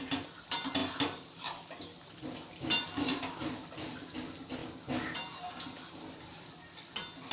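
Metal spoon stirring fried rice in a steel kadai: irregular scrapes and clinks of metal on the pan, with a few sharper knocks that ring briefly.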